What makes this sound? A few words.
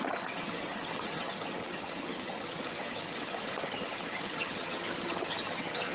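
songbird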